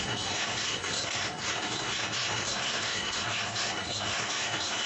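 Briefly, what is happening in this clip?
Homemade rice transplanter mechanism running: roller chain over sprockets and the spring-loaded seedling-planting arm linkage. It makes a steady rapid run of light metallic clicks and rattles over a faint hum.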